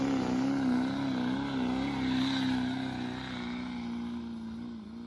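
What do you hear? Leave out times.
Diesel pickup truck engine held at high revs under load while pulling a sled.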